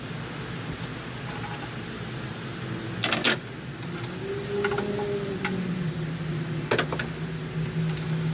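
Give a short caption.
Pipe clamps being loosened and lifted off a glued-up wooden chest.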